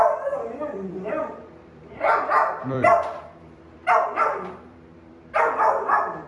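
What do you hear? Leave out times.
Pit bull barking in clusters of two or three sharp barks, over a dozen in all, echoing in a concrete basement.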